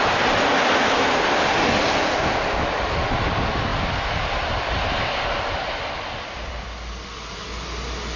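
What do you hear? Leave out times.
A passenger train's carriages rolling past on the rails with a broad rushing noise.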